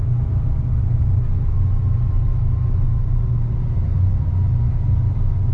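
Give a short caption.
Snow plow vehicle's engine running steadily under load as its front blade pushes slush along the road: a continuous low rumble.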